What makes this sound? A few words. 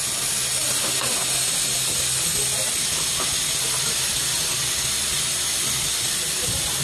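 hiss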